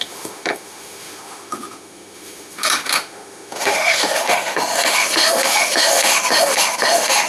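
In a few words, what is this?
frying pan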